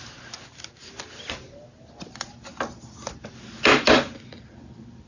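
Trading cards being handled by hand: faint rustles and light ticks of card stock, then two sharp taps in quick succession about four seconds in.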